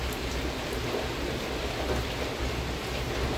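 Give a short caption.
Steady outdoor background hiss with a low rumble underneath, unchanging throughout.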